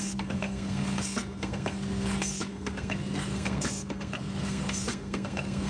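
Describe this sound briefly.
Automatic aluminium foil container press running.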